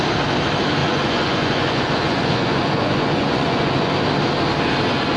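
VMC1600 vertical CNC machining center running, giving a steady, even mechanical noise with no distinct knocks or changes.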